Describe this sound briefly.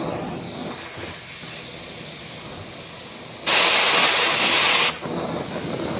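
Cutting torch hissing steadily as it heats and cuts a seized bushing out of a steel control arm.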